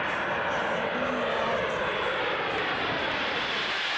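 Four-engined jet airliner flying low overhead on landing approach: a loud, steady jet-engine roar, with its whine sliding down in pitch as it passes over.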